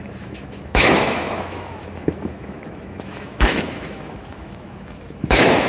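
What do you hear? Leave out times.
Aerial firework shells bursting overhead in a steady barrage.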